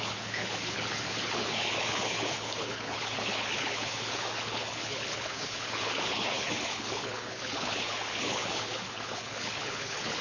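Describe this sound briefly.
Small lake waves lapping on a gravel shore.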